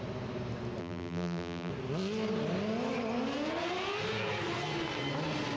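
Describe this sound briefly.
Motorcycle engines revving hard again and again, the pitch sweeping up and dropping back in quick succession, loud and showy.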